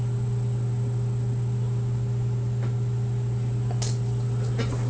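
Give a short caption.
Steady low hum with a faint high whine above it: room tone.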